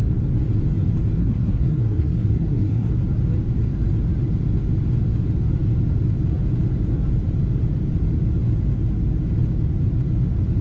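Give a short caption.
Steady rumble inside the cabin of a Boeing 777-200ER airliner: engine and airflow noise heard from a passenger seat, with a faint steady whine above it.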